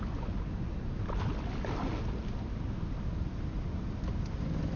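Turbulent river water rushing and churning in the outflow below a dam that is releasing water, with wind buffeting the microphone; a few louder splashy sounds about one and a half to two seconds in.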